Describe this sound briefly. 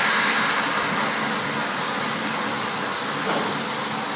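CNC machining centre face-milling 42CrMo4 steel with an ISCAR TangFin indexable-insert face mill under flood coolant: a steady hiss of coolant spray and cutting that swells and eases a little.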